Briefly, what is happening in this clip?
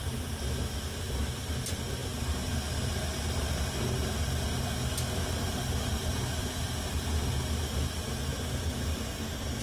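Atmospheric natural-gas burners of an old, low-efficiency furnace burning with a steady low rumble, with a few faint ticks.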